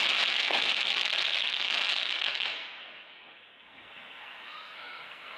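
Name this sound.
fireworks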